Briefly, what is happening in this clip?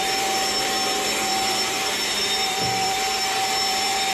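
Stick vacuum running steadily while being pushed over carpet: a steady motor whine over a rushing airflow noise.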